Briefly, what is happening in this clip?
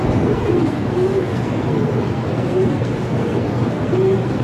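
Domestic pigeons cooing.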